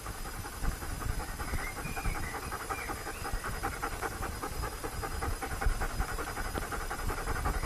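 A German Shepherd Dog panting in quick, even breaths.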